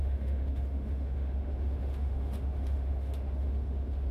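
Inside a bus cruising on a highway: a steady low engine drone and road rumble, with a few light clicks and rattles.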